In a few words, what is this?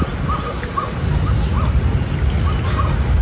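bird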